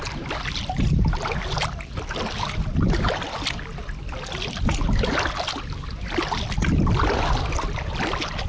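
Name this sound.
kayak paddle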